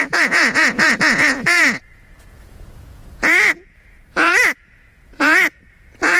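Mallard duck call blown by mouth: a quick run of about nine quacks, each falling in pitch, then four single quacks about a second apart.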